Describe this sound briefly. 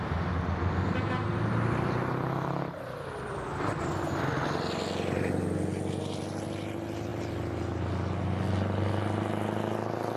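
Scania V8 diesel trucks driving past one after another, each engine swelling as it nears and fading as it goes by.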